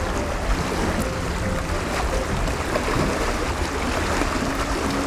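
Seawater washing and lapping against breakwater rocks: a steady watery hiss with a low rumble underneath.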